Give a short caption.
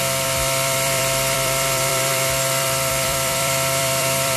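Air-fed gravity-cup spray gun hissing steadily as it sprays primer, over a constant machine hum with steady tones, typical of an air compressor running.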